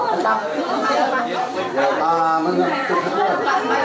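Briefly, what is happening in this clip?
Several people talking at once, an overlapping murmur of conversation with no other distinct sound.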